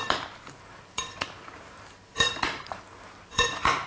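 Metal spoon clinking against a glass mixing bowl while stirring chopped vegetables in marinade: short ringing clinks, mostly in pairs, about once a second.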